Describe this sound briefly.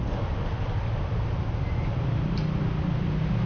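Steady roar of a gas wok burner with chicken deep-frying in a large wok of oil, sizzling, over a dense background rumble.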